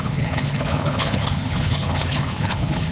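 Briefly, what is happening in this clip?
A steady low motor hum, like an idling engine, runs under scattered light clicks and a few brief high chirps.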